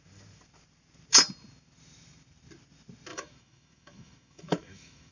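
Sharp metallic clicks and clinks from handling a car power amplifier's vented sheet-metal cover and its screws while the amp is being opened up. There are three main clicks, the loudest about one and a half seconds in, with a few softer ticks over a faint low hum.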